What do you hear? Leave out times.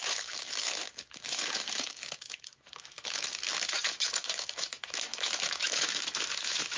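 Cardboard blind box being opened by hand: scattered light taps and rustles of the flaps and inner card.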